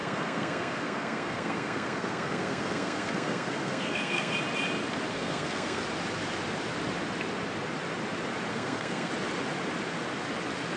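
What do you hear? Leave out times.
Surf washing steadily onto a pebble beach: an even, unbroken hiss of breaking waves.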